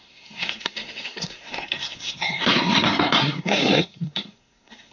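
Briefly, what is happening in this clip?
Cairn terrier puppy vocalising in repeated short bursts as it worries at a ferret hidden in a foil tube.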